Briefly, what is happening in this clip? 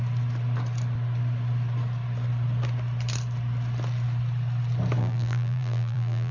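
Scissors snipping and clicking as they cut through a plastic-wrapped parcel, a few sharp clicks with the plastic crackling between them.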